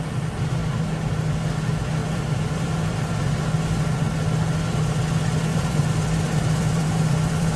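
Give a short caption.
John Deere T670i combine harvester running as it cuts wheat: a steady machine drone that grows louder as it comes closer.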